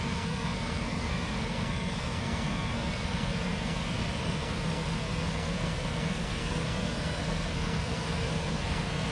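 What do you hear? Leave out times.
John Deere S670 combine running steadily as it harvests dry black beans, a continuous low engine and threshing hum with a steady tone in it, growing slightly louder as the machine comes closer.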